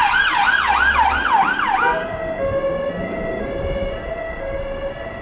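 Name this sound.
siren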